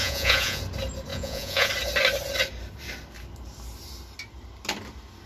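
A screwdriver is rolled and rubbed back and forth over the freshly glued spider of a 12-inch loudspeaker, pressing the spider into the glue. Quick scraping strokes run for about three seconds and then stop, and a single sharp knock follows a couple of seconds later.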